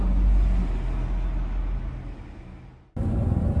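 Low steady rumble of outdoor street noise on a phone microphone, fading out over a couple of seconds into a moment of silence about three seconds in, then cutting straight back in.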